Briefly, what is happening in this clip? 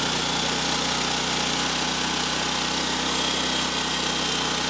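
Small petrol engine of a Chinese 3 kW inverter generator.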